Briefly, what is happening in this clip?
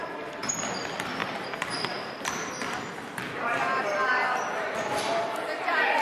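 Sounds of a youth basketball game in play: a basketball bouncing on a hardwood gym floor, repeated short high sneaker squeaks, and the voices of players and spectators calling out.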